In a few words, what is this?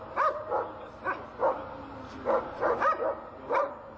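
dog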